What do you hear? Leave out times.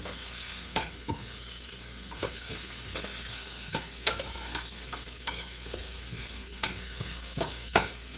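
Vegetables frying in olive oil in a wok, a steady sizzle, while a wooden spatula stirs them with scattered clicks and knocks against the pan.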